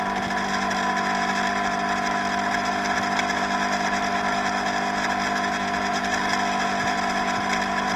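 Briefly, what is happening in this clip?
A tour boat's engine running steadily.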